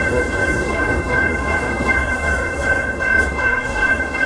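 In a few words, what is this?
crossing bell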